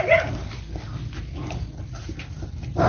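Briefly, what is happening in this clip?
A dog barking in short bursts.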